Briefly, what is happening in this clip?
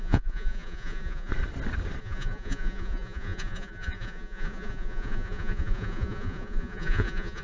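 Mountain bike running fast down a dirt and gravel trail: tyre rumble and wind buffeting on the microphone.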